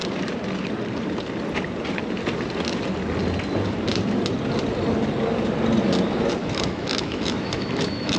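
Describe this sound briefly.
Mountain bike being ridden: steady tyre and wind noise, with frequent irregular rattling clicks from the bike.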